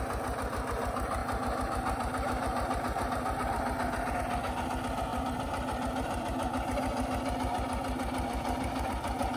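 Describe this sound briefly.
Kubota RT140 walk-behind tractor's single-cylinder diesel engine running steadily with an even beat of firing strokes, under load pulling a plough through dry soil.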